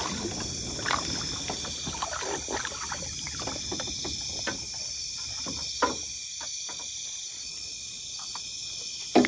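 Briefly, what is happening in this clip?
A hooked fish splashing at the side of a small boat as it is reeled in and landed by hand, with scattered knocks and splashes.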